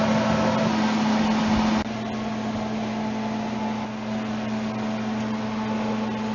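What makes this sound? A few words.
machine hum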